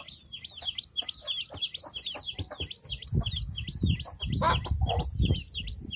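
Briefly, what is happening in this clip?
Chick peeping continuously.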